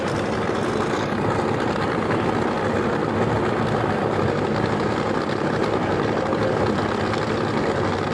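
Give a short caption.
Nitro-burning, supercharged drag-racing V8 engines idling on the starting line: a loud, steady rumble with no revs or launches.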